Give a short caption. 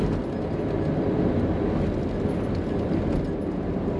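Steady engine and road noise inside the cab of a 1989 Chevrolet C2500 pickup under way, with a few short squeaks from the worn bench-seat springs now and then.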